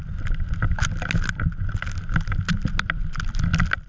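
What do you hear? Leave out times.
Drift trike riding down a snowy slope: wind buffets the GoPro microphone with a constant low rumble, and the trike's frame knocks and rattles over bumps many times.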